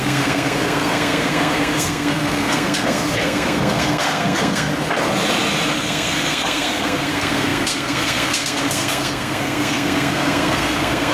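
Fish-processing line running: conveyor belts and machine motors humming steadily, with scattered clicks and knocks of fish and metal parts.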